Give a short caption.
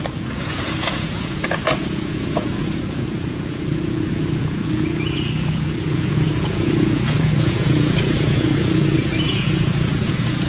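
Steady low engine rumble, like a motor vehicle running nearby.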